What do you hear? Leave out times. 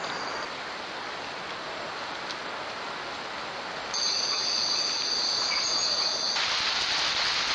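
Tropical forest ambience from trail cameras: steady high-pitched insect calls over a background hiss.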